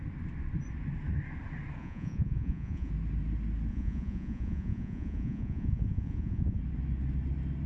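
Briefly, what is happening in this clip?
Cabin noise inside a moving microbus: a steady, loud low rumble of engine and tyres on the road.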